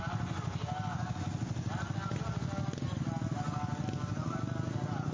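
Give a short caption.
A motorcycle engine idling steadily close by, under the voices of a crowd calling and talking in the street.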